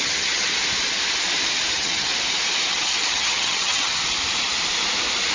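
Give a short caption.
Waterfall: mountain water pouring down without a break, a steady rushing hiss.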